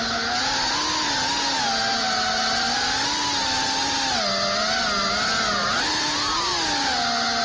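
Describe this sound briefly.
GEPRC Cinelog 35 cinewhoop's brushless motors and ducted propellers whining in flight, the pitch rising and falling as the throttle changes.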